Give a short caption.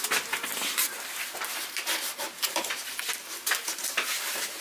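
Hands pressing and rubbing a tape-on overfender flare into place, with irregular sharp clicks and taps and handling rustle throughout.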